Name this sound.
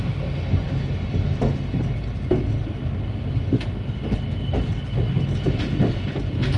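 train wheels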